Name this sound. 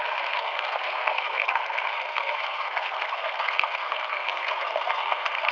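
stream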